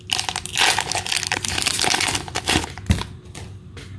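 A trading-card booster pack wrapper crinkling and tearing as it is opened by hand: a run of crackling that stops about three seconds in, ending with a sharp click.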